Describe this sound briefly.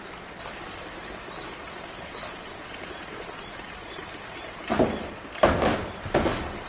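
Blue plastic tank pushed about on concrete by a polar bear.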